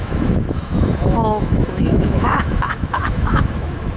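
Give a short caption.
Indistinct voices talking quietly, with a low rumble and a steady high hiss underneath.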